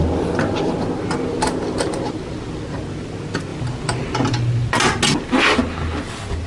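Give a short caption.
Small clicks and taps as plastic toy wheels on a thin steel axle are handled and fitted against the pressed-steel chassis of a toy dump truck.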